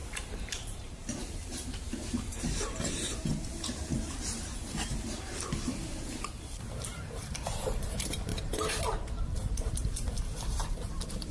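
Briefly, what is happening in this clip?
Stainless steel bowls and plates clinking and scraping as food is picked from them by hand, in many small scattered clicks.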